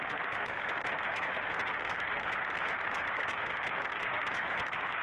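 Large crowd applauding, loud and steady.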